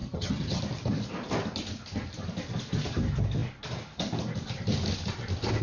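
Two puppies play-wrestling on a hard floor: small whines and yelps mixed with the irregular scuffing and clicking of paws and claws scrabbling on the boards.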